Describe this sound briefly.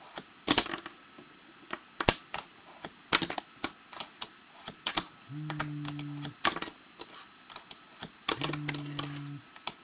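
Fingerboard with Black River trucks being popped and landed again and again on a hard surface.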